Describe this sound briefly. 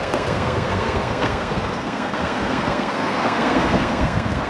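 Muddy water rushing steadily through a freshly blasted breach in a beaver dam as the pond behind it drains, with wind buffeting the microphone.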